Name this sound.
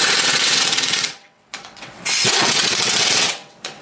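impact wrench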